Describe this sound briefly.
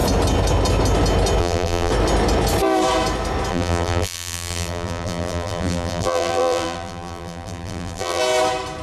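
Griswold mechanical crossing bell ringing fast and steadily over the low rumble of an approaching Union Pacific EMD GP40-2 freight locomotive.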